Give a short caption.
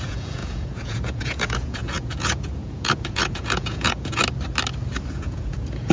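A scratch-off lottery ticket being scratched.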